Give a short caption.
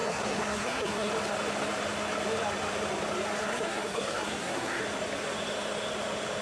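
A small hatchback car driving slowly away at low engine speed: a faint, steady engine note that fades slightly as the car moves off.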